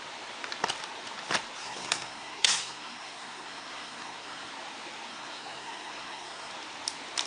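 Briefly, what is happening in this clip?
Split green bamboo strips clicking and cracking as they are split, peeled and handled, in irregular sharp clicks over the steady rush of a stream.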